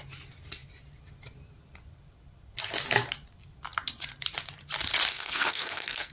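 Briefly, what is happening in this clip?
A foil Pokémon TCG booster pack wrapper being torn open and crinkled by hand.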